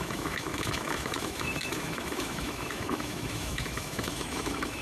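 Electric scooter rattling and clattering over a rough dirt trail: irregular sharp knocks and clicks from the frame and deck jolting over bumps, over a low rumble of tyres and wind.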